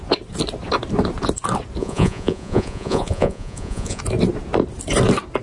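Biting and chewing a pink Zhetysai chalk bar coated in wet chalk paste: a run of irregular wet crunches and crackles, several a second.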